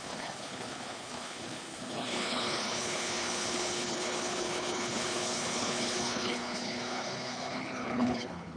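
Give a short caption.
Drag pickup truck's burnout: the engine is held at high revs while the rear Nitto radial tyres spin on the track, in two long loud stretches with the engine running steadily between them.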